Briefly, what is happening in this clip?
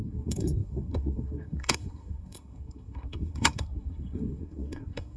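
Sharp metallic clicks as rifle cartridges are pressed one at a time into an AR-15 magazine, with brass clinking in between, over a low wind rumble on the microphone.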